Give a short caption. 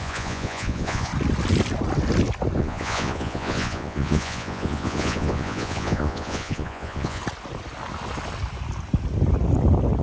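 Wind buffeting the microphone.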